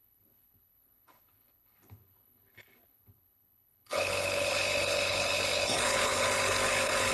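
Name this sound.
air inflator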